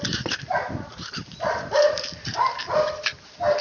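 A dog barking repeatedly in short, excited barks, several in quick succession.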